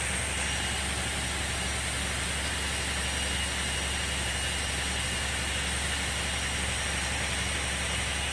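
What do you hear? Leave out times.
Large steel fishing boat's diesel engine running steadily at low speed while manoeuvring in to dock.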